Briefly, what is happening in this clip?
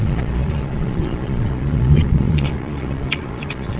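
A person eating fries.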